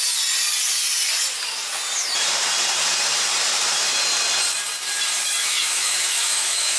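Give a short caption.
Sliding table saw cutting wood, its blade ripping through live-edge hardwood boards with a steady high whine over the cutting noise. The sound shifts abruptly a few times as the shots change.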